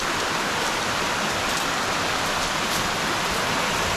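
Steady rush of a river flowing over rocks just above a waterfall, with a couple of faint clicks right at the start.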